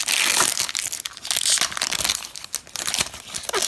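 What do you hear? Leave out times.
A 2018-19 Upper Deck Series 1 hockey card pack's foil wrapper being handled and torn open.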